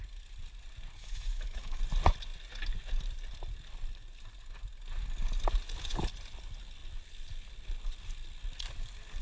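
Mountain bike ridden fast down a dirt trail: a steady low wind rumble on the camera's microphone, with tyre noise and sharp knocks and rattles as the bike hits bumps, the loudest knocks about two and five and a half seconds in.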